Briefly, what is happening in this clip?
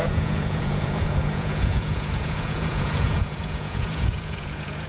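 Small engine of a motorised hang-glider trike running as it taxis, its pitch rising and falling several times as the throttle is opened and closed.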